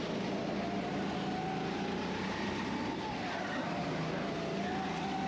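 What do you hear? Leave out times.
Racing kart at speed, recorded onboard: the motor's pitch rises and falls several times as the kart accelerates and slows, over loud steady noise.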